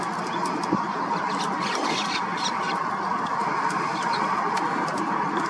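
Sparrows chirping faintly, with a quick cluster of chirps about two seconds in, over a steady low hiss.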